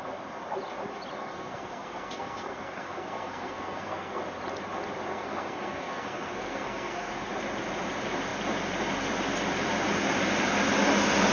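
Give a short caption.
Transport for Wales Class 175 Coradia diesel multiple unit arriving along the platform: its diesel engines and wheels on the rails grow louder, peak as it passes close.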